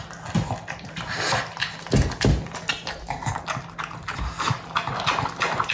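A pug eating soft food from a raised bowl: quick, irregular chewing and smacking clicks.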